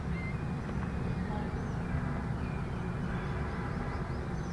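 A steady low rumble of outdoor background noise, with a few faint, short bird chirps scattered through it.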